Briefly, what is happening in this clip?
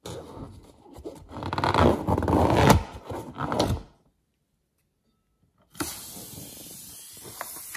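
Slime being squeezed out of rubber balloons.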